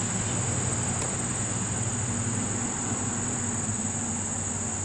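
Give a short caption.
Insect chorus: a continuous high-pitched shrill drone that holds steady without a break.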